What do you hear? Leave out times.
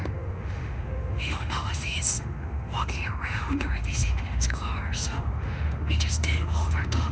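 Hushed whispering voices, over a steady low rumble.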